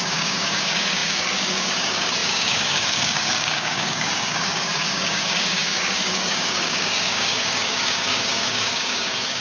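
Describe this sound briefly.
Breaded fish sticks frying in oil in a pan.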